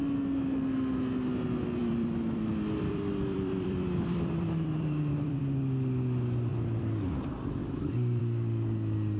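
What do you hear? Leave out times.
Honda motorcycle engine under way, heard from the rider's seat.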